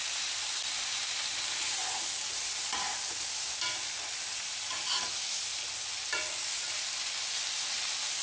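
Mixed vegetables sizzling in oil in a nonstick wok as they are stir-fried with a wooden spatula and a metal spoon: a steady hiss, with four short clinks of the utensils against the pan in the middle.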